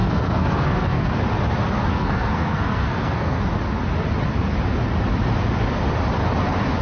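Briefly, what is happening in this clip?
Steady road-traffic noise from cars driving on the roadway deck beneath the bridge's pedestrian walkway.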